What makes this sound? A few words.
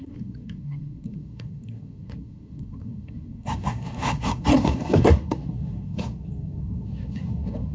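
chewing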